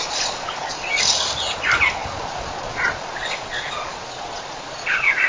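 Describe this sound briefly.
Birds calling in short, scattered chirps and squawks, some sweeping up or down in pitch.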